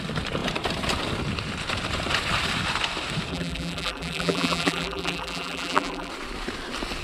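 Mountain bike rolling downhill on a leaf-covered forest trail: steady tyre noise over dirt and leaves, with many small clicks and rattles from the bike.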